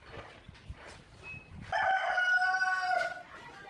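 A rooster crows once, a single long call of about a second and a half that begins about two seconds in and is the loudest sound here. Before it come faint knocks of plastic being handled.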